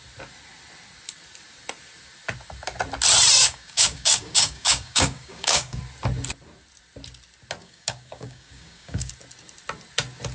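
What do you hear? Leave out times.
A cordless Milwaukee driver whirring in two short runs as it drives screws into a hedge cutter's metal gearbox cover.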